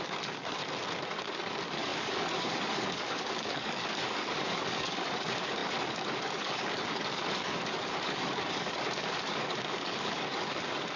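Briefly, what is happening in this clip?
Torrential rain falling in a loud, steady, unbroken hiss.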